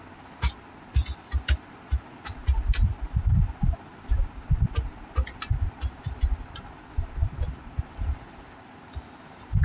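Typing on a computer keyboard: irregular key clicks with dull thumps beneath, in short runs with brief pauses.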